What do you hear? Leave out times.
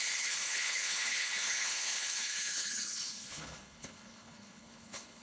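CNC engraving machine doing an automatic tool change: a couple of clicks.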